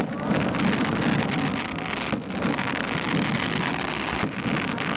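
Fireworks display going off: a continuous crackling hiss of bursting shells and sparks, broken by three sharp bangs about two seconds apart.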